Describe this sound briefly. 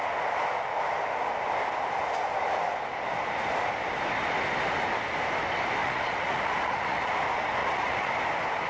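Running noise heard inside the motor car of a JR West 521 series electric train (Mitsubishi IGBT VVVF drive) travelling at a steady speed: an even rumble of wheels on rail with a faint steady whine above it.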